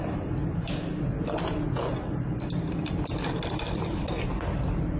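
Light, scattered clicks and knocks of small kitchen utensils in a utensil cup knocking against each other and the cup as they are handled.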